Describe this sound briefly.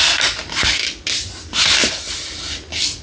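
A sheet of paper being folded and creased by hand on a tabletop: several short, scattered rustles and soft taps.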